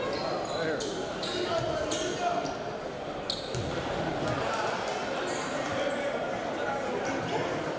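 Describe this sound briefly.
Basketball gym ambience in a large, echoing hall: a steady murmur of crowd chatter, with a basketball bouncing on the hardwood court as scattered sharp knocks.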